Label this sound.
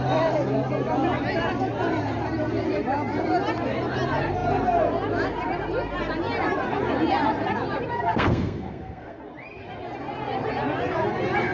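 crowd chatter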